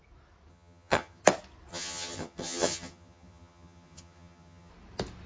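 Paper cups are tapped down onto a tabletop twice in quick succession, then slid across it with a short scraping rush, followed by a single tap near the end.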